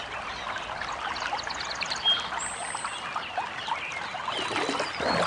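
River water trickling and splashing around wallowing hippos, with a few faint bird chirps about one and a half seconds in and a louder splash near the end.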